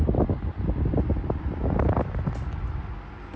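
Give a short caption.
Cosmos electric desk fan running steadily, its airflow buffeting the microphone in strong, irregular low swells.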